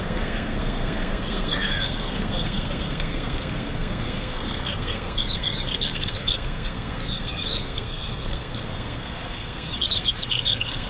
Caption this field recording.
little pond near river elbe, within the flooding zone, light rain, insects, cuckoos, a frog, wind in reed, a high speed train passes in the distance, (SD702, Audio Technica BP4025)